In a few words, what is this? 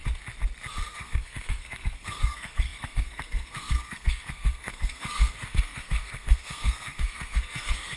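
footsteps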